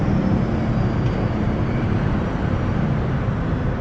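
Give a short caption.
City street traffic.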